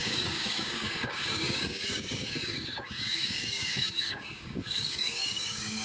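Electric anchor windlass running under remote control, its newly fitted replacement motor driving the gearbox with a steady whirring, the test showing the repair works. It runs quietly, with a few brief dips in the sound.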